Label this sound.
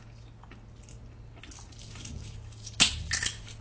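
sunflower seed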